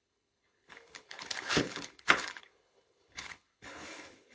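Unpacking noises: a plastic bag and a cardboard box being handled, with rustling and a few sharp knocks in the middle.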